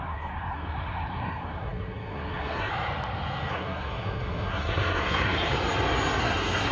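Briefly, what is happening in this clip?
Twin-engine business jet on landing approach passing low overhead.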